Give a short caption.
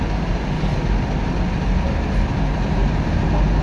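Steady low rumble of street traffic.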